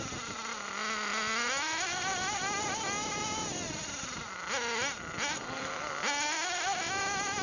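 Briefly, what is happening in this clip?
HPI Trophy 3.5 1/8-scale nitro buggy's small two-stroke glow engine, heard close up from a camera mounted on the buggy. It revs up and down with the throttle as the buggy drives.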